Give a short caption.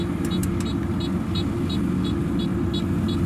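Diesel engine of a rice combine harvester running steadily.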